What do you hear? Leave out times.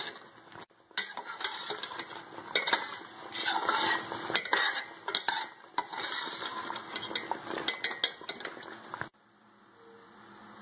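Steel slotted spoon scraping and clinking against a steel pot while stirring thick semolina halwa.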